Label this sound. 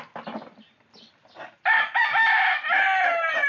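rooster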